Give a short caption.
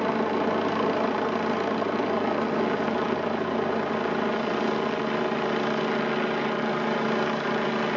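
Helicopter hovering overhead.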